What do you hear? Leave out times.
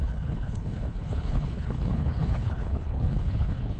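Wind rushing and buffeting over the microphone of a paraglider in flight.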